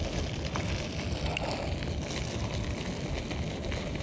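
Pliers unhooking a crankbait from a small bass's mouth: one sharp click about one and a half seconds in, over a steady outdoor hiss and rumble.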